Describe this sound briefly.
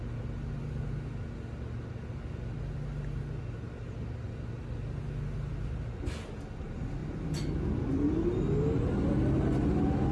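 Inside a NovaBus LFS CNG city bus with a Cummins L9N natural-gas engine.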